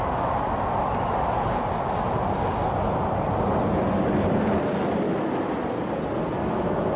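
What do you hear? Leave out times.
Freight cars (covered hoppers and tank cars) rolling past at close range: a steady, loud rumble of steel wheels on rail, with faint repeated clicks.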